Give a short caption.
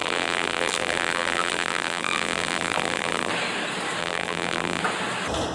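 Scattered clicks and light knocks of hard plastic as a Fiat Uno's tail-light lens is unclipped and the reverse-light bulb is worked in its socket.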